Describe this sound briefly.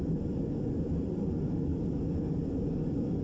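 Inside a moving MRT-3 light-rail car: the steady rumble of the train running along the elevated track.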